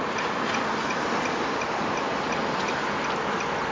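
Steady background noise with faint, evenly spaced high ticks.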